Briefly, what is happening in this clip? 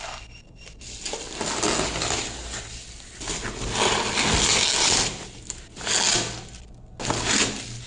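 Light handling of a paper card and a cardboard tea box, a few small taps and scrapes.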